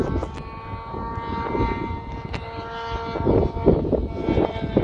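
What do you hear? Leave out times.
RC model airplane's engine buzzing in flight, its pitch drifting slowly up and down as the plane moves. Gusts of strong wind rumble on the microphone.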